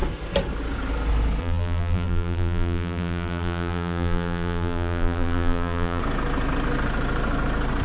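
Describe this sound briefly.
Kubota L6060 tractor's four-cylinder diesel engine idling steadily.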